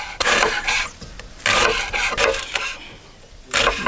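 Knife slicing green onions on a wooden cutting board: slow, uneven strokes, each a short rasp through the onion and onto the board.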